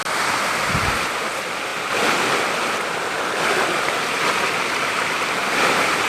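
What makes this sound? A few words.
stream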